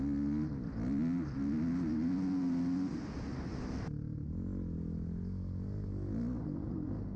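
Dirt bike engine running hard under a rider at speed, the revs rising and falling again and again as the throttle is worked and gears change, with wind noise. The sound changes abruptly about halfway through, at a cut between two runs.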